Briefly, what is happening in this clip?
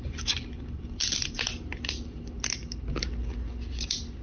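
Printed wrapper of an L.O.L. Surprise toy ball being peeled and torn off along its zip strip: scattered small clicks and crinkles.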